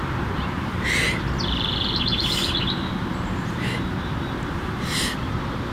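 A woman's sharp breaths through the mouth, about one every second and a half, keeping time with a yoga breathing exercise. A songbird's trill comes in about one and a half seconds in, over a steady low outdoor rumble.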